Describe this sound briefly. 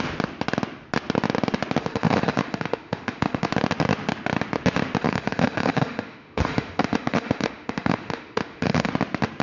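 Daytime fireworks display.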